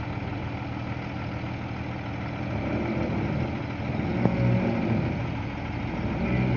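Jeep Grand Cherokee ZJ engine running at low speed as it crawls over a rock, the engine note rising twice with light throttle, about two and a half seconds in and again near the end.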